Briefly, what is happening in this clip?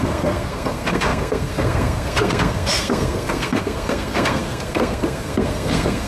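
Railroad passenger car rolling along the track, with a steady running rumble and frequent irregular clanks, clicks and rattles from the car and wheels on the rails.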